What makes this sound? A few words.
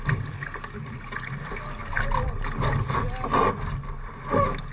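boat hull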